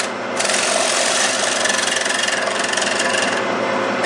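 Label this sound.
wood lathe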